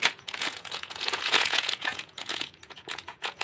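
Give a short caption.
Foil-lined plastic Chupa Chups lollipop wrappers crinkling as they are handled and opened.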